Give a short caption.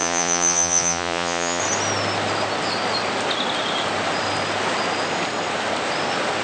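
Fast river water rushing steadily, with high, thin bird calls over it.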